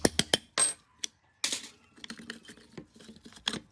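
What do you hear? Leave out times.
A wrench and rusty metal saw parts clink and rattle as they are worked loose.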